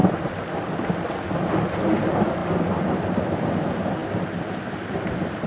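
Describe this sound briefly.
Thunder rolling over steady rain.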